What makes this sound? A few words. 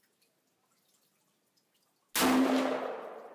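rifle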